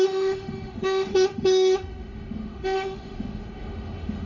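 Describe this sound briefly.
Truck horn honking on one steady pitch.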